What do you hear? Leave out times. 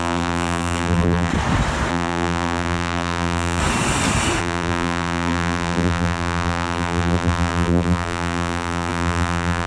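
Steady city road traffic noise: a continuous even hum of passing vehicles.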